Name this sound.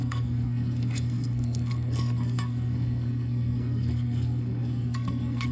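deep frying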